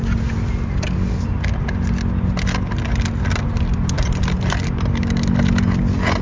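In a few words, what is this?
plastic case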